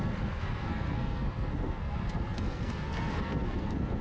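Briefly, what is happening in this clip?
Wind rushing over the microphone of a camera on a road racing bicycle ridden at speed, a steady loud buffeting with a faint steady whine beneath.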